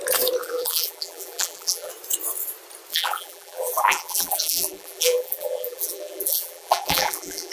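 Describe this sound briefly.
Close-miked eating sounds: chewing of a crispy fried chicken fillet and fries, with irregular crunches and wet mouth clicks.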